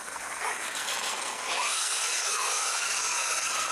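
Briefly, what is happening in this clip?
An FTX Vantage RC buggy's 2950kv brushless motor and shaft drivetrain whining as it runs on asphalt, the pitch rising and falling again and again as the car speeds up, slows and passes.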